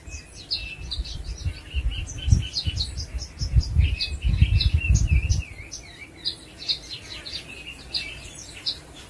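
Small songbirds chirping and twittering faintly in quick, overlapping high notes, some swooping down and back up. A low rumble, like wind on the microphone, runs under the first half and fades out about five and a half seconds in.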